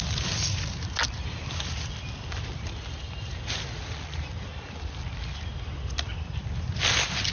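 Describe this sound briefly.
Grass and plastic litter rustling and crackling as a hand pushes through them close to the microphone.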